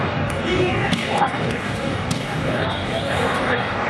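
The din of a busy indoor volleyball hall: many voices talking and calling, echoing in the big room, with a few sharp ball thuds from the courts.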